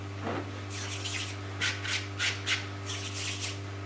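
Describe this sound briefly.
Bare hands rubbing together and working sugarpaste.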